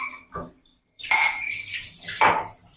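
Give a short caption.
Ceramic mugs and dishes clinking and knocking against each other and the counter, in irregular short clinks.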